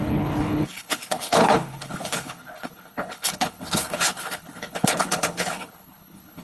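Clicks, taps and scrapes of a rubber propane hose and its metal end being fitted by hand onto a brass gas inlet fitting, with one sharp clink about a second in. A steady hum cuts off about half a second in.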